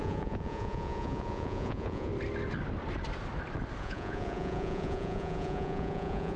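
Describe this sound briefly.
Sodi RT10 rental kart's engine at race pace, heard from on board.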